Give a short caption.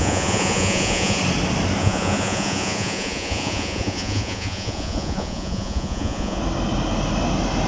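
Two Class 185 diesel multiple units passing each other: underfloor diesel engines running and wheels on rail.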